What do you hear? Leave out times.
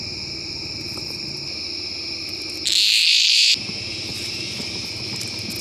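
Night insect chorus: a steady, high-pitched chirring of crickets and other insects.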